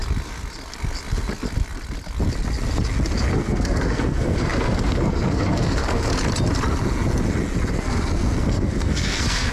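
Wind buffeting the camera microphone on a moving mountain bike, with the tyres rolling over a dirt trail and the bike rattling over bumps. A short hiss about nine and a half seconds in.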